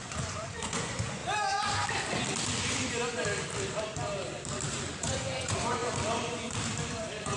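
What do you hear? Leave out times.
Basketballs bouncing on a hardwood gym floor, irregular dribble thuds from several balls, with people talking in the background.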